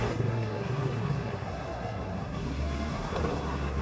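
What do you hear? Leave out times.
Street traffic.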